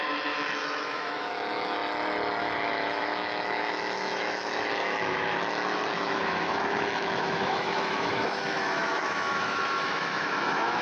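Racing speedboat engines running hard at full speed as the boats pass, the pitch shifting up and down, over the hiss of the boats' spray. The loudest boat is a supercharged inboard-engined racing boat.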